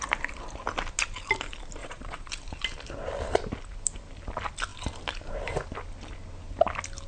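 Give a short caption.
Close-up chewing of chicken liver and gizzard from a bowl of pho, with many wet mouth clicks and smacks.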